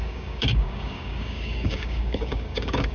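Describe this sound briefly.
Sharp clicks and knocks of car interior trim being handled, over a steady low rumble.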